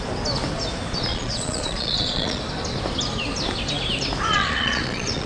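Songbirds singing in the trees, a dense run of short, high chirps that slide quickly downward, over a low outdoor hum and faint distant voices.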